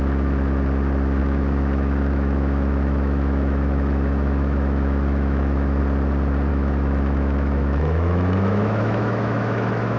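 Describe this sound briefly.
New Holland T7030 tractor's six-cylinder diesel engine running at a steady, loud pitch, heard close to its exhaust stack.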